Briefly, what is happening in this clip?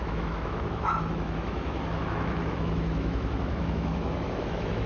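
Helicopter rotor beating steadily as a low pulsing drone.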